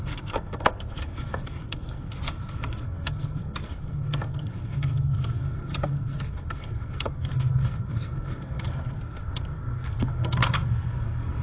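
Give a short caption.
Hand Torx screwdriver backing out the small screws of a boost pressure sensor, making irregular light metal clicks and ticks with a few sharper ones. A steady low rumble runs underneath.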